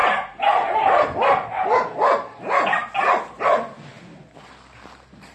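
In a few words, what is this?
dog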